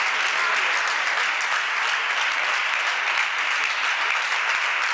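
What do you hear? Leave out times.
Spectators and team benches applauding steadily in a sports hall.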